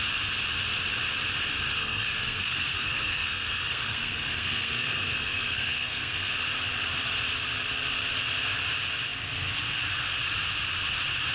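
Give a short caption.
KTM dirt bike engine running under way on gravel, its pitch rising and falling with the throttle and easing off briefly a few times. Heavy wind rush on the helmet-mounted microphone.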